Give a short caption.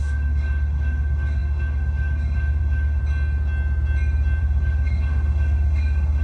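A train running by.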